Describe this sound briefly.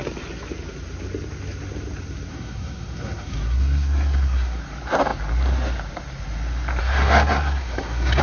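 4x4 driving along a slick dirt trail: the engine runs steadily under irregular knocks, rattles and scraping over rough ground.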